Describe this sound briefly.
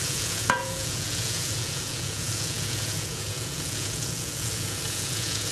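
Butter sizzling and foaming in a hot coated frying pan, a steady frying hiss over a low hum.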